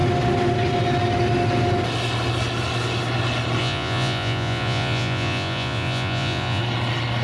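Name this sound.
drone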